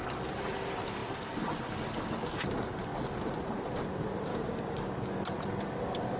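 A car driving slowly over a rough forest road, heard from inside the cabin: a steady engine and tyre noise with a few sharp clicks and knocks, the loudest about two seconds in and another about five seconds in.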